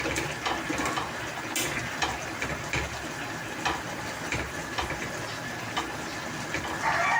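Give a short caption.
Metal spoon scraping and tapping a stainless steel frying pan while stirring a simmering coconut-milk dish, in faint scattered clicks with one sharper tap.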